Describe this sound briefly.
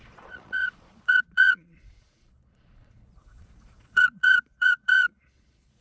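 Duck whistle call blown in short, clear whistled notes.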